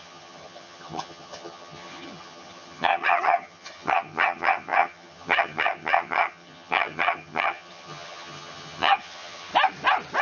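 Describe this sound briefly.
A small dog yapping.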